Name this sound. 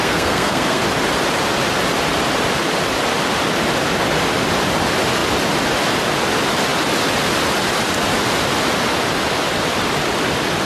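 noise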